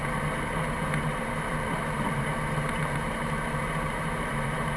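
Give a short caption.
Helicopter engine running steadily at idle on the ground, an even drone with a constant whine over it.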